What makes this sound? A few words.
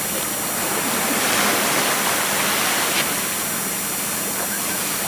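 wind and water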